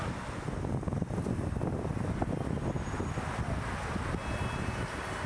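Road traffic noise from slow-moving cars, with wind rumbling on the microphone.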